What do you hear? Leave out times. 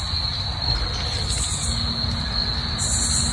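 Crickets trilling in one steady, unbroken high tone.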